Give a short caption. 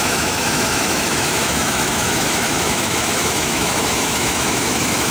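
Small waterfall pouring steadily into its plunge pool, an even, unbroken rush of water.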